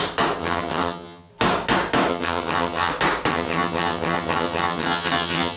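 Rapid, even hammer blows on the sheet-steel front body panel of a 1979 Ford F250, knocking out a dent, about five strikes a second, with a short pause a little over a second in.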